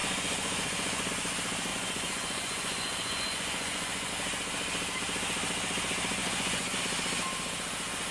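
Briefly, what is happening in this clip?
Sawmill band saw running and cutting acacia planks.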